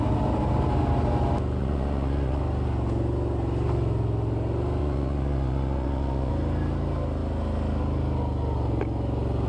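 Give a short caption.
Can-Am Outlander 800 XT ATV's V-twin engine running through an HMF Swamp XL slip-on exhaust while riding, its revs rising and falling with the throttle.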